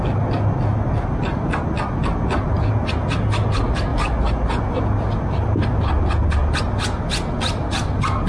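Glue applicator dabbing on taut aircraft covering fabric: a run of light taps, sparse at first, then about four a second and louder from about two and a half seconds in, over a low steady hum.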